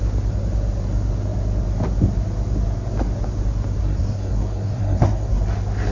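Steady low electrical hum with a fainter higher tone held above it, broken by a few soft scattered clicks.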